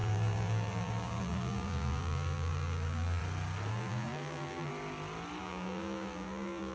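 Supercharged pickup pulling truck under full power as it pulls away down the track. The engine pitch climbs steadily, jumps higher about three and a half seconds in, then wavers up and down as the sound grows fainter with distance.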